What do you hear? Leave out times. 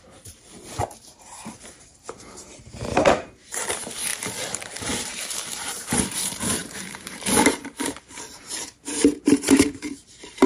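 Packaging of a portable juicer blender being torn open and crinkled during unboxing, a long run of rustling, with a few sharp knocks as the box and plastic parts are handled.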